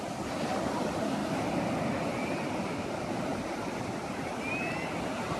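Surf breaking and washing up on a sandy beach: a steady rushing noise.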